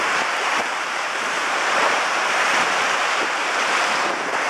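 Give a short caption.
Hydrofoil pulling away.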